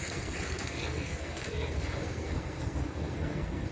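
Wind buffeting the phone's microphone in a steady low rumble, over the wash of sea water against a rocky shore.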